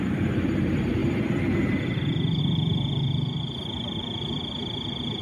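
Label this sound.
frogs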